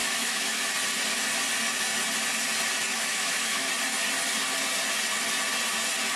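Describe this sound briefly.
A BR Standard Class 5 steam locomotive pulling away.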